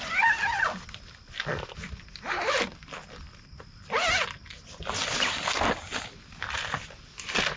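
Nylon tent door zipper being pulled open in a series of short rasping pulls.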